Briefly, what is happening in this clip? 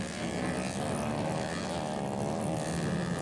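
Minimoto dirt-bike engines revving up and down as the bikes ride a dirt track, several engine notes overlapping and rising and falling in pitch.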